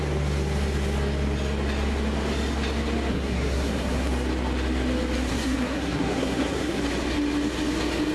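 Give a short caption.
Electric commuter trains running past on curved track: a continuous deep rumble of wheels on rails.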